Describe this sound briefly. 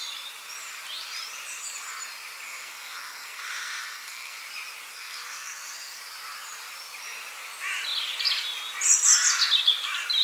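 Birds chirping and calling over a light background hiss, many short calls throughout.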